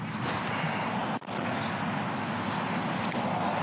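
Steady outdoor background noise of distant road traffic and wind, with a brief break about one and a half seconds in and a short faint click near the end.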